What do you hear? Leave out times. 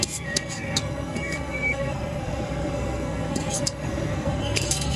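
Steady street traffic, with a steel ladle scraping and clinking against a steel kadai now and then as noodles are scooped out.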